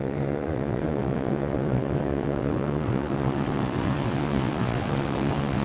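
Mountain stream rushing over rocks in small rapids and cascades, a steady rush of water close by.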